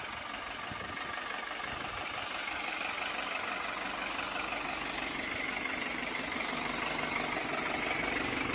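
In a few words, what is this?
tractor engine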